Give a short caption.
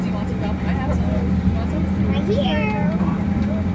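Airbus A321's IAE V2500 engines running, heard inside the passenger cabin as a steady hum whose pitch slowly rises.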